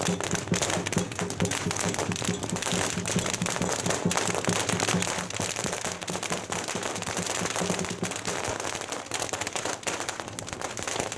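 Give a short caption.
Long strings of firecrackers exploding without a pause: a dense, rapid crackle of bangs.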